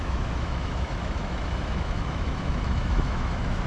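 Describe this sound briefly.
Steady low rumble of passing road traffic.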